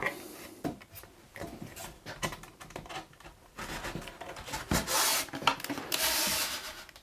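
Yellow plastic strip slid along the moulded groove of a Paradise Honey polystyrene beehive side panel: scattered light clicks and knocks of the parts being handled, then two longer rubbing scrapes about halfway through.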